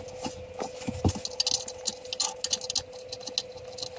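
Irregular light clicks and taps of small self-tapping bolts and hard plastic being handled as hands fit the bolts into the screw holes of an under-seat safe, over a faint steady hum.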